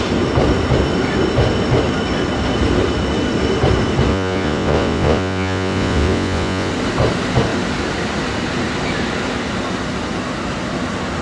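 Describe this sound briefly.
Kintetsu limited express train running through the station, its wheels clattering over rail joints in a steady run of knocks.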